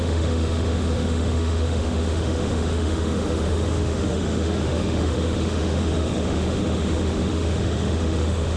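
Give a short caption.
Cessna 140A's four-cylinder piston engine and propeller running steadily, a loud, even drone with a deep hum and a broad hiss over it.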